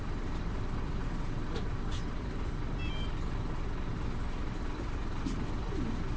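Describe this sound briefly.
Scania OmniLink CK270UB city bus running: a steady low rumble of engine and road noise.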